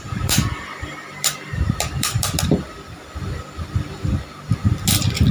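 Eggs tapped against the rim of a bowl to crack them open: a series of sharp taps, a quick cluster of them about two seconds in and another near the end.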